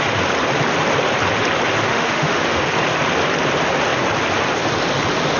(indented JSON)
{
  "title": "velbert neviges, schloss hardenberg, bach",
  "description": "kleiner bachfall, mittags\nsoundmap nrw: social ambiences/ listen to the people - in & outdoor nearfield recordings",
  "latitude": "51.32",
  "longitude": "7.08",
  "altitude": "151",
  "timezone": "GMT+1"
}